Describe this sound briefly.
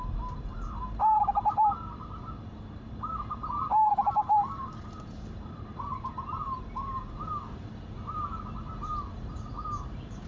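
A caged zebra dove (perkutut) cooing.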